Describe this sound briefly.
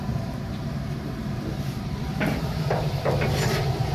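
Steady low rumble of a gas burner firing under a cast-iron kazan of heating oil.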